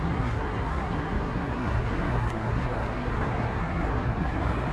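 Steady low rumble and hiss of outdoor urban background noise, unchanging throughout.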